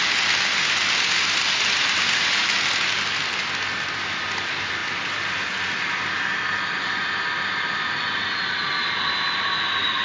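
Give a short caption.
HO scale model freight cars rolling past on sectional track, a steady close-up rattle of small metal wheels over rail joints and turnout.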